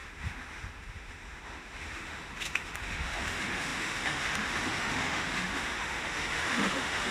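Sea water washing and sloshing against breakwater rocks: a steady rushing hiss that grows louder about two and a half seconds in. A single sharp click comes just before it.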